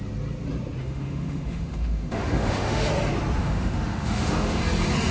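Car engines running and road noise heard from inside a moving car. An engine note that has just risen holds steady for about a second, then gives way to a low rumble, which turns brighter and hissier partway through.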